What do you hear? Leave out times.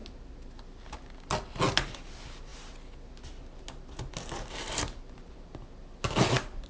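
Cardboard box being opened by hand: packing tape torn and cut, with cardboard flaps scraping and rustling in scattered short strokes.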